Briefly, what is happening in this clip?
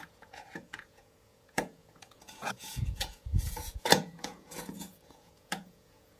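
A router's circuit board and heatsink being slid back into its casing: irregular clicks and knocks.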